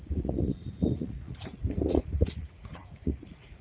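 Quad roller skate wheels rumbling over rough concrete, with a few sharp scuffs and clicks scattered through it.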